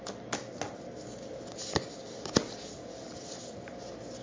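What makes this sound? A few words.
card pack wrapper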